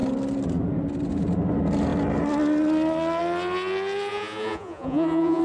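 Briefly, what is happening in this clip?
Mazda 787-series Group C race car's four-rotor rotary engine accelerating hard, its pitch climbing steadily.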